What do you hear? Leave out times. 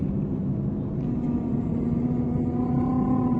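Road and engine noise of a moving car heard from inside the cabin: a steady low rumble with a constant hum.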